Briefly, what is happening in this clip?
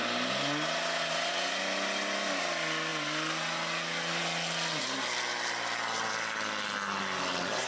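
Diesel pickup truck engines revving hard and repeatedly during burnouts, over the steady rushing hiss of spinning tyres on pavement.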